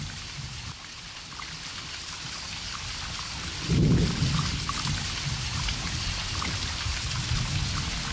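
Steady rain with a short low roll of thunder about three and a half seconds in.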